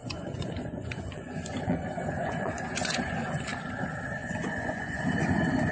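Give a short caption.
Propane turkey-fryer burner running steadily under a pot of boiling water, with a few small splashes and knocks as quartered onions are dropped into the strainer basket.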